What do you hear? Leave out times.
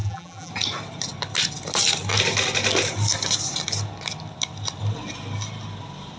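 A ready-to-use wax strip being handled and peeled apart from its twin.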